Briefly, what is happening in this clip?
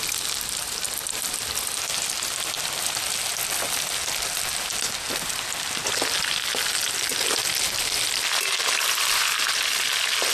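Coated prawn pakoras deep-frying in hot oil in a wok.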